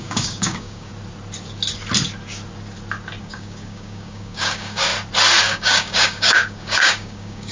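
Handling of a wild olive cutting and a small wooden board with tools: scattered rubs, scrapes and light knocks of wood, busiest in the second half.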